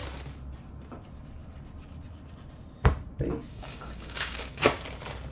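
Cardboard trading cards sliding and rubbing against one another as a stack of hockey cards is handled and flipped through. There is a sharp tap at the start and another about three seconds in, followed by a stretch of dry rubbing with a few sharper strokes.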